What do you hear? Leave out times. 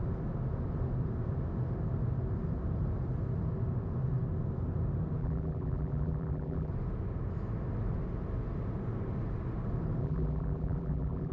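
Steady low rumble of a moving vehicle, road and running noise at an even pace.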